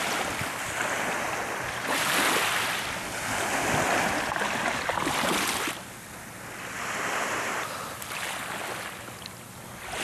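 Small waves washing up on a sandy beach, swelling and falling away every few seconds.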